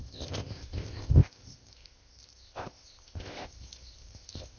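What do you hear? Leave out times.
Puppies feeding from a small metal bowl.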